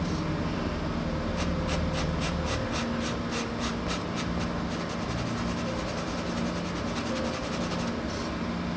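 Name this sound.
pastel pencil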